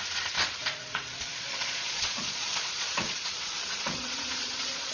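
Beefsteak frying in a pan of hot oil: a steady sizzle broken by sharp pops of spattering oil about once a second. The cook puts the spattering down to too much oil in the pan.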